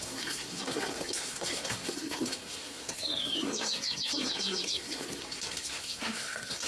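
Small birds calling: a short falling chirp about three seconds in, then a quick high trill of about eight notes a second, and brief whistled notes repeating near the end, over a background of clicks and handling noise.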